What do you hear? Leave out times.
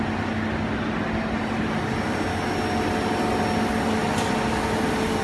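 Steady hum and fan-like whoosh of machinery running in a laser-cutting workshop.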